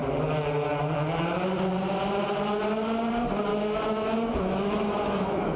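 Citroën DS3 WRC rally car's turbocharged four-cylinder engine accelerating hard out of a tight corner. It is loud, and its pitch climbs, then drops back at upshifts about three and a half and four and a half seconds in.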